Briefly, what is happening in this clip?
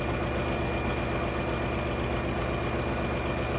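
Caterpillar D397 V12 diesel engine running steadily.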